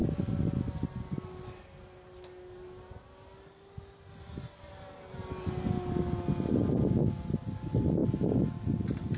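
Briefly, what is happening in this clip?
Radio-controlled model of an L-19 Bird Dog airplane flying, its motor and propeller giving a steady droning hum that shifts slightly in pitch as it manoeuvres.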